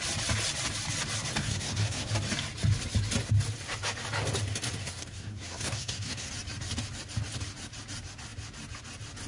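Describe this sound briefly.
A wadded ball of damp aluminium foil scrubbed back and forth over a stainless steel sink, a continuous scratchy rubbing, with a couple of sharp knocks against the sink. The foil works like a very fine sandpaper, scouring off limescale.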